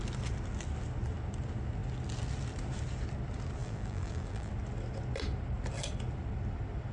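Two sharp plastic clicks about two-thirds of a second apart, a little past halfway, from a Blythe doll's eye-changing mechanism switching her eye chips. Around them are faint ticks of the doll being handled over a low steady hum.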